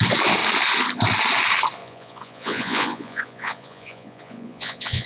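Rustling and crinkling as trading cards and torn pack wrappers are handled and sorted by hand: two long rustles in the first two seconds, a few short ones in the middle, then more from about five seconds in.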